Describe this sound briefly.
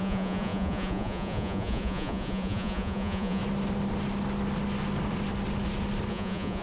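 Constant wind rumble on the microphone.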